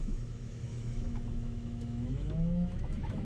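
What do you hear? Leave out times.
Volvo L60H wheel loader's diesel engine working under load while pushing and lifting snow, its note rising and falling several times as it works, with a few sharp clunks from the machine.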